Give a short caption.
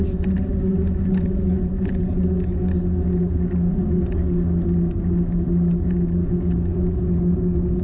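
A small motor running steadily at one constant pitch, with scattered light clicks over it.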